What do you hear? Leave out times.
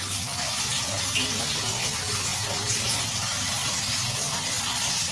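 Steady running, splashing water of a home aquarium, with a low hum underneath.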